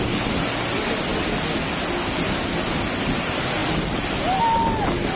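Kanchenjunga Falls, a large waterfall, pouring onto rocks close by: a loud, steady rush of falling water.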